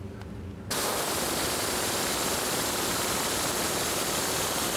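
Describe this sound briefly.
Impact wrench hammering on the 1-1/8 in lock nut of a mud motor's drive shaft.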